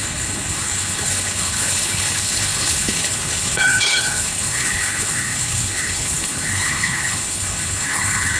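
A metal spoon stirs squid pieces and chilli powder in a metal plate. About three and a half seconds in it clinks sharply against the plate a few times with a short ringing note. Faint bird calls sound several times afterwards over a steady low hiss.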